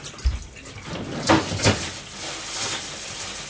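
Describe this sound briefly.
Food sizzling in a frying pan: a steady hiss broken by several sharp knocks and clatters of utensils against the pan.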